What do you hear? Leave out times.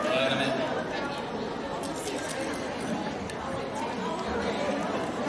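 Several people talking at once: overlapping chatter with no single clear voice.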